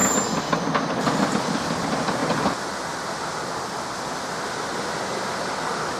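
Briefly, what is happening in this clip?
Class 395 high-speed electric train passing close by, running over the rails.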